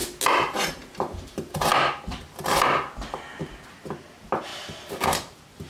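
Kitchen knife chopping firm parsley root on a wooden cutting board: an irregular series of sharp knocks as the blade cuts through and hits the board, the loudest about half a second, two and three seconds in.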